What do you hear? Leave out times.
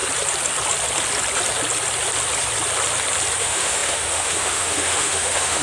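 Small shallow stream rushing and splashing steadily over its bed, a constant watery rush.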